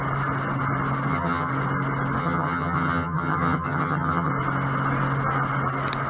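Sea-Doo jet boat's engine running at a steady cruising speed, a constant low hum, with a steady rush of water past the boat.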